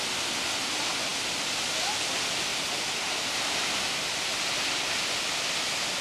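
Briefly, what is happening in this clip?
Kegon Falls, a tall waterfall plunging down a cliff, giving a steady, unbroken rush of falling water.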